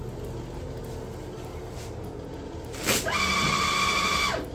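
Water running steadily from a bathtub faucet. At about three seconds in, a San Jamar paper towel dispenser's motor starts up with a rising whir, then a loud steady whine for about a second as it feeds out towel, stopping suddenly.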